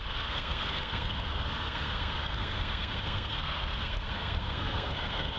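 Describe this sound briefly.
Intermodal freight train rolling past below: a steady low rumble of wheels on rail with a constant high hiss over it.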